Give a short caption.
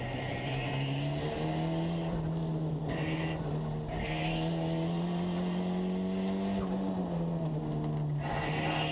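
1980 Volvo 242's B23 turbo-intercooled four-cylinder engine, heard from inside the cabin while the car is driven hard, its pitch climbing and dropping repeatedly as the throttle opens and closes. Tires squeal briefly at several points in the corners.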